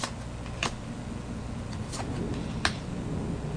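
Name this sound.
playing cards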